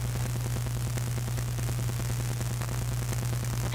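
Steady low hum with faint hiss: room tone, with no other sound until a short click right at the end.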